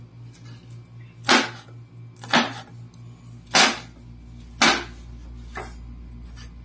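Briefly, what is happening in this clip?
Cleaver chopping garlic on a wooden cutting board.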